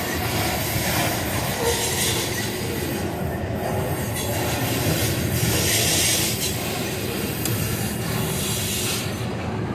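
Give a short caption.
Freight train of tank cars rolling steadily past a grade crossing.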